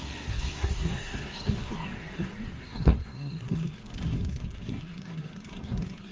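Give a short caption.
Electric fishing reel's motor whining as it winds in line.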